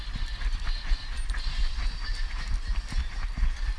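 A back-mounted action camera jostled by a beagle walking and trotting on grass: a fast, irregular run of low thumps from its steps and the harness.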